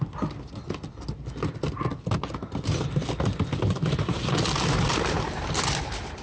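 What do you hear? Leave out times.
Racing pigeons shuffling and flapping in a wire carrier cage, a quick run of light clicks and knocks from feet and wings on the wire and plastic.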